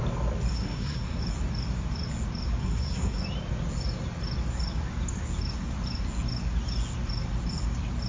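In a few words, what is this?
cricket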